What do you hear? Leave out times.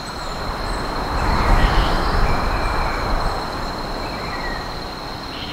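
Outdoor countryside ambience fading in: small birds singing and chirping over a steady thin high-pitched whine.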